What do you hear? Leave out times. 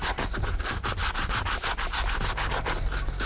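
A flap sanding disc held in the hand, rubbed quickly back and forth over the smooth underside of a subwoofer dust cap to scuff it for gluing.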